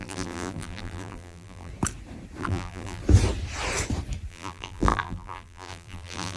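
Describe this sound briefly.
Miniature poodle nibbling and mouthing at socks on a person's feet.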